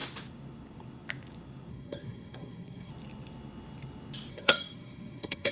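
A thin stream of water trickling faintly into a glass teacup at first, then a metal spoon stirring and clinking against the glass cup several times near the end, each clink ringing briefly.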